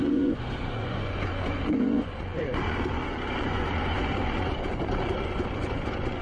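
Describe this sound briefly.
2023 KTM 300 EXC's two-stroke single-cylinder engine under a trail ride.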